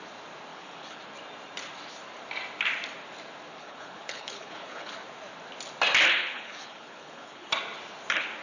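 Carom billiard balls clicking: about six sharp knocks, several with a short ringing after them, the loudest about five and a half seconds in.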